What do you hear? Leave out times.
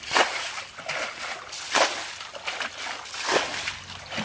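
Muddy pond water being bailed out with a bucket.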